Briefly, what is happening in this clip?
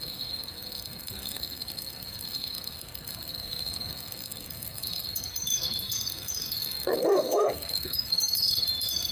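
Wind chimes tinkling.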